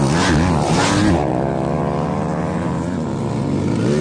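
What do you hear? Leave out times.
Motocross dirt bike engines revving, their pitch rising and falling again and again as the throttle is worked through the corners.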